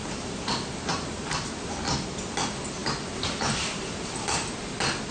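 A dog gnawing a Goughnut hard rubber chew toy: short, sharp, irregular clicks of teeth on rubber, about two a second.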